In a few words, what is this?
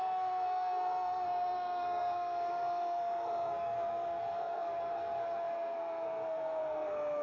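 commentator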